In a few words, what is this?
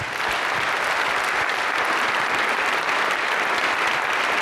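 audience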